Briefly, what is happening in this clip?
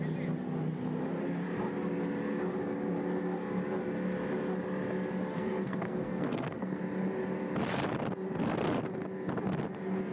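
Motorboat engine running at speed, a steady engine note over the rush of water and wind buffeting the microphone.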